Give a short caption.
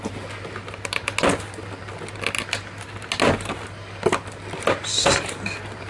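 Irregular clicks and taps of fingers picking at a cardboard advent calendar's door and the clear plastic tray behind it, working a small toy figure out of its tight compartment.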